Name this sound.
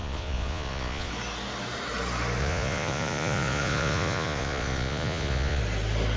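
vehicle engine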